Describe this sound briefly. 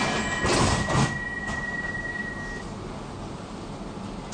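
Stockholm metro train running, heard from inside the car.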